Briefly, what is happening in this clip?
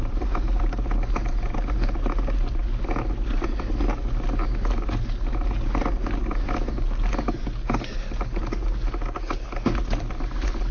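Mountain bike rolling along a gravel track: steady tyre noise on loose stones with frequent small clicks and rattles, under a constant low wind rumble on the microphone.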